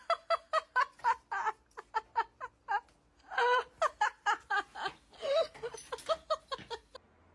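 A person laughing hard, a long run of short rapid bursts that stops about seven seconds in.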